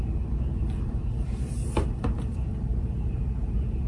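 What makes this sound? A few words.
room hum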